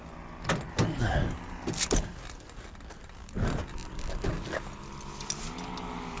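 Metal clinking and rattling from a paramotor frame and harness as the pilot walks with it on his back, in a series of sharp clicks. An engine drones steadily underneath, rising in pitch near the end.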